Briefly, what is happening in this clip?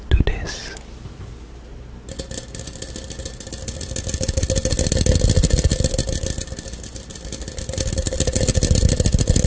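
Close-microphone ASMR sounds with an empty glass jar: first a faint steady hum with two slow breathy swells.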